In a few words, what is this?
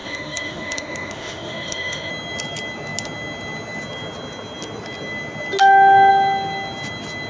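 ding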